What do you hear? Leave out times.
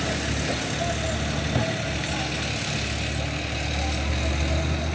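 Diesel engines of a John Deere excavator and a farm tractor running steadily together as the excavator works, loading sand into the tractor's trailer.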